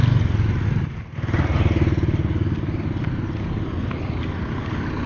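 Motorcycle engine running steadily while riding, with wind rushing over the microphone; the sound briefly drops about a second in, then the engine note settles back.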